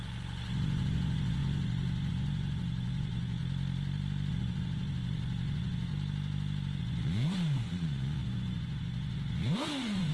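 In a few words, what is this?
motorcycle engine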